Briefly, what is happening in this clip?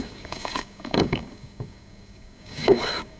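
Knife cutting ripe tomatoes on a cutting board: a few separate cuts and knocks of the blade on the board.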